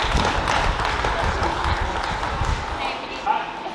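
Shouting and cheering voices in a gym over heavy thuds as a strongman log is dropped and settles onto the pads after a clean and press.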